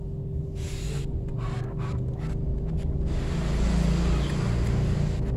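Hands rubbing and sliding over the bare skin of a leg during a calf and foot massage: soft scratchy swishes that come and go several times. A steady low hum runs underneath.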